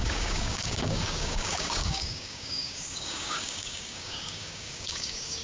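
Kayak paddling, with wind buffeting the microphone and paddle strokes knocking and splashing. About two seconds in it drops to a quieter stretch of faint water sounds as the paddle works in still water among reeds.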